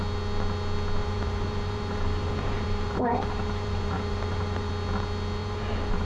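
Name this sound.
mains hum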